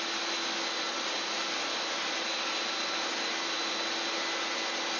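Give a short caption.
80-litre, 3200 W three-motor commercial wet and dry vacuum cleaner running loudly with a steady whine.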